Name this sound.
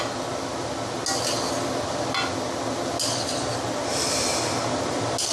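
skimmer and wok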